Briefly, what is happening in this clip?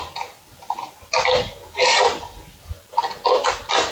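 Scissors cutting through a sheet of designer paper.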